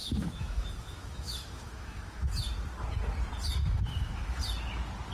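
A bird calling: a short high chirp sliding downward, repeated about five times at roughly one a second, over a low rumble.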